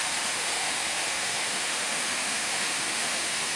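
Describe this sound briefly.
Horizontal band sawmill running, its band blade sawing lengthwise through a large timber slab as the carriage travels along the rails: a steady, even noise.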